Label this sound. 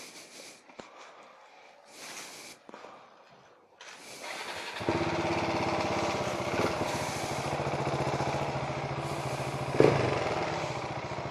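motorcycle engine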